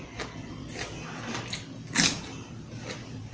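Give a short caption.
Close-miked crunching of a raw cucumber being bitten and chewed.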